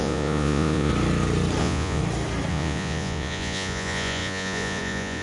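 A passing vehicle's engine rumble that swells to its loudest about a second in and then fades.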